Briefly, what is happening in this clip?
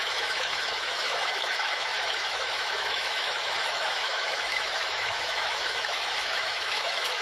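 Waterfall: a steady, unbroken rush of falling water, mostly hiss with little low rumble.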